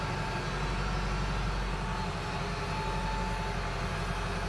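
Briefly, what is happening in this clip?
YTO 904 tractor's diesel engine running steadily, heard from inside the cab, with a faint steady whine over the low engine hum.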